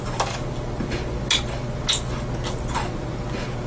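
A Pepero biscuit stick being bitten and chewed close to the microphone: a few sharp, crisp crunches, the loudest about one and a half seconds in, with a low steady hum underneath.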